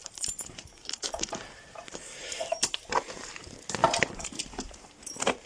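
Metal dog chain clinking and rattling in short, irregular jingles as a chained dog moves about.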